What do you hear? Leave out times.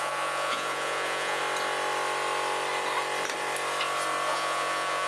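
A machine's motor running with a steady, unchanging hum, with a few faint knocks from work on the car's wheel.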